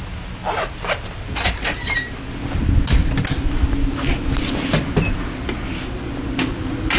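A cabin door being handled: a run of sharp latch clicks and knocks, loudest about two and a half seconds in and again near the end, over the steady low hum of the ferry.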